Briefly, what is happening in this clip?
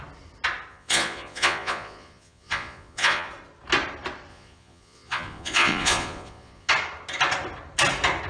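Nuts being wound on by hand inside a small, light Colorbond sheet-steel letterbox.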